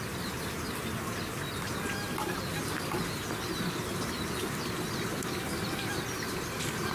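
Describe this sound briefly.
Outdoor ambience.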